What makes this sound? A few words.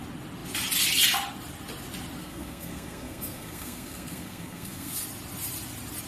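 household items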